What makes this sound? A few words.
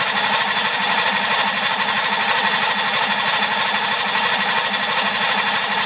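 outboard motor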